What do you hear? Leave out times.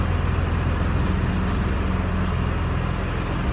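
Running machinery.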